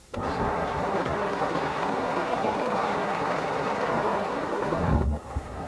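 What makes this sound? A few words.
traffic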